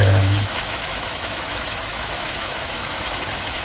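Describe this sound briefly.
Beef curry frying in a pan with a steady sizzle.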